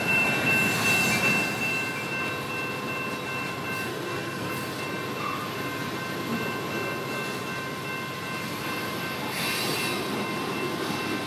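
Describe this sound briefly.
Freight train cars rolling past close by.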